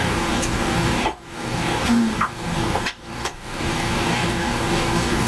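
Steady hiss and hum from a computer's built-in microphone, which gives a lot of feedback. Over it come brief handling sounds as a Ramune bottle is pressed down on a table to push its marble seal in, with a louder moment about two seconds in.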